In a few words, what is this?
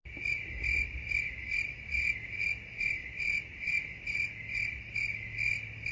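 cricket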